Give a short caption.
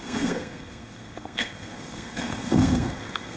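Knocks and clicks of the new plastic gear set and hub-motor parts being handled and seated on the axle of a Bafang 500W geared hub motor.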